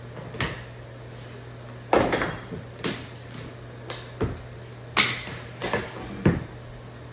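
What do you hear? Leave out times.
Vinyl floor planks being handled and laid into place on the floor.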